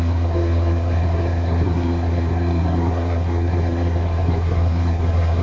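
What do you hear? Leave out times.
Piper PA-28's piston engine and propeller running steadily in flight, heard inside the cockpit as an even, low drone.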